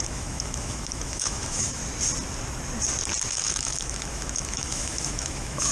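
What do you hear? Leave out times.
Plastic bag and paper butter wrapper crinkling and rustling as hands handle a block of butter.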